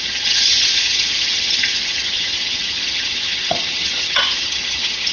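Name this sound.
frying onion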